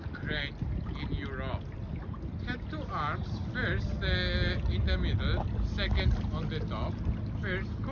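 A person's voice talking over the steady low rumble of a tour boat under way on the river, with wind on the microphone.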